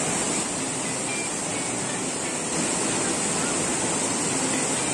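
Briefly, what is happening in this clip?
Waterfall and mountain stream water rushing steadily.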